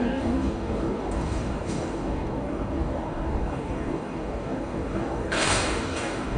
Maintenon, France - Maintenon station
In the wide hall of the Maintenon station. It's a small city but huge train center, as it's quite near from Paris. The main door creaks since 30 years !
29 July 2016, ~19:00